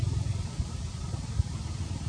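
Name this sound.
rumble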